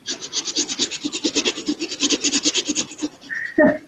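Quick, even scratching or rubbing strokes, about ten a second, for about three seconds, then a brief squeak and a knock near the end.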